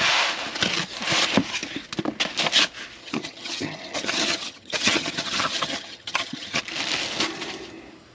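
Foam packing sheets and plastic wrapping crinkling and rustling in irregular bursts as a car stereo is unpacked from its box, dying down near the end.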